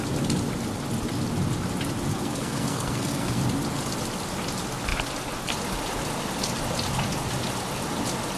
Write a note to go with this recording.
School yard, Passing Rainstorm- classified as Severe storm with wind gusts of 50 knts. Recording made under shelter as storm passes and winds are decreasing. Note wind gusts